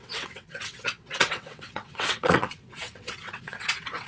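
Cardboard and plastic packaging being handled and pulled apart, a run of quick, irregular crinkles and scrapes as a small boxed device is unpacked.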